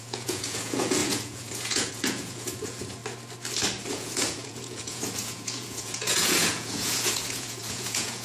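Scissors snipping and scraping at packing tape on a cardboard box, then rustling and scraping of cardboard as the box flaps are pulled open, with a longer, louder burst of cardboard noise about six seconds in. A low steady hum runs underneath.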